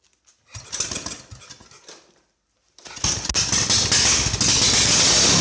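Honda GX390 single-cylinder engine with an unmuffled homemade exhaust pipe being started: a first rough cranking burst that doesn't catch, then about two and a half seconds in it fires, runs unevenly for a moment and settles into a loud, steady run.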